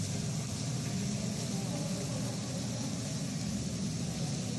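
Steady rushing noise of floodwater running across a flooded floor.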